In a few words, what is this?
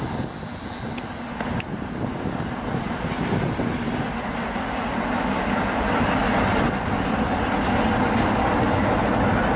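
diesel locomotive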